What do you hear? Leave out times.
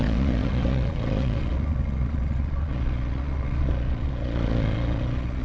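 KTM 690 Enduro single-cylinder motorcycle engine running under way off-road, with a heavy low rumble throughout.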